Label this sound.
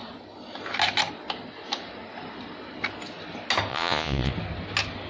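sewing machine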